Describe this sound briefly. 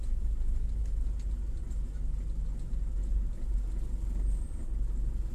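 Low, steady rumble of a car moving slowly in traffic, heard from inside the cabin.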